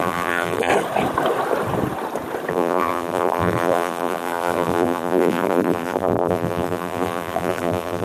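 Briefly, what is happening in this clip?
Small waves lapping and splashing at the water's edge, with wind buffeting the microphone, rising and falling unevenly. A few brief handling sounds come from the hooked pinfish being held.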